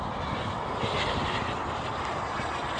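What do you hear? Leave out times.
Turbine engine of a BVM Ultra Bandit RC jet flying overhead.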